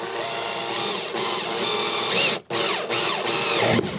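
Cordless drill with a 3/8-inch bit boring into 1-inch PVC pipe, its motor whining and rising and falling in pitch as the trigger is worked. It stops for a moment a little over halfway, then starts again.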